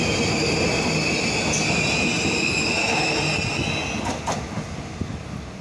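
Electric train running through the station, a steady rumble with a high-pitched squeal over it that fades about four seconds in, followed by a brief click.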